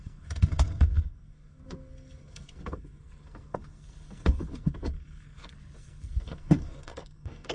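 Knocks, thumps and clatter of things being handled and packed away inside a camper van: a laptop set down and a swing-arm monitor folded against the wooden panelling. There are several separate knocks, the heaviest cluster about half a second in, over a low steady hum.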